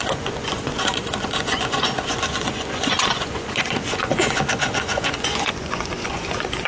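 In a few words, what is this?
ratchet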